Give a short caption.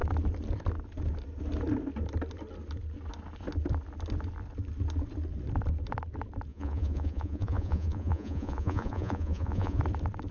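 Mountain bike descending a steep, rough dirt singletrack at speed: a steady low noise of tyres rolling over dirt, with dense, irregular rattles and knocks from the bike over roots and rocks.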